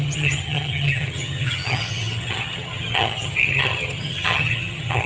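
Birds chirping now and then, short scattered calls over a low steady hum.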